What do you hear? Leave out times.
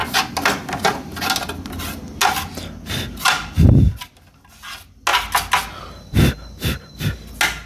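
Irregular clicks, clinks and rattles of metal and plastic as the parts of an opened Luminous inverter are handled: its sheet-metal casing, internal parts and blue plastic front cover.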